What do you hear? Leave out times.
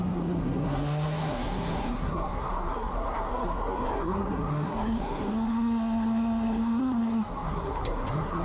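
Drift car engine revving up and falling back again and again through a drift run, with tyre noise from the sliding tyres.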